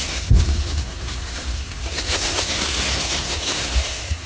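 Dry fallen leaves rustling and crinkling as puppies scamper and tussle through them, with a brief low thump about half a second in.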